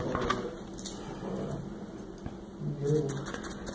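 Hands handling a fabric-covered craft pumpkin on wax paper: light taps and soft crinkling and rubbing as wet fabric is pressed down, turning to scratchier rubbing near the end as a sponge brush works Mod Podge over it.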